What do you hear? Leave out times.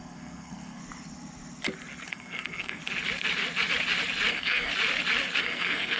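Baitcasting reel.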